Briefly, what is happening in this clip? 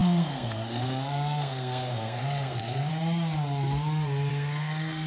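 A small engine running continuously.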